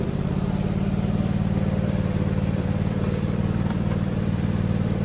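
Sears Craftsman riding lawn mower engine running steadily, heard up close from the mower itself.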